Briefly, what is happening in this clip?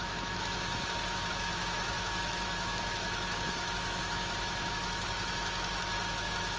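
Flatbed tow truck's engine running steadily at idle while the car sits on the tilted bed.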